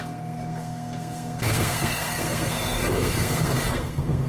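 Compressed air venting from a JR Central 373 series train's air system: a sudden loud hiss about one and a half seconds in that fades away over about three seconds, as the train readies to leave after its doors close. A steady low electrical hum runs underneath.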